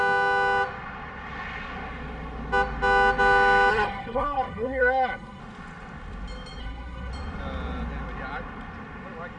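Car horn honking: one steady blast of about a second, then a couple of quick beeps running into a longer blast, over the low rumble of a car engine.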